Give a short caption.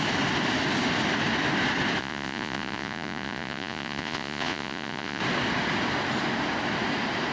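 Freight cars at the rear of a mixed freight train rolling away over the rails: steady wheel-on-rail noise that fades gradually as the train recedes.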